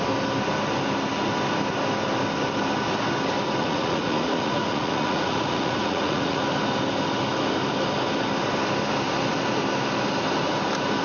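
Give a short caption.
Cabin noise of a Boeing 757-200 at climb power, heard from a window seat beside the wing: a steady rush with several constant engine tones over it from its Rolls-Royce RB211 turbofans.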